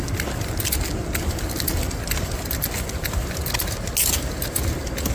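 Dog-walk handling noise: light metallic clicking and jingling of the leash clip and harness hardware, a few irregular clicks a second, over a steady low rumble.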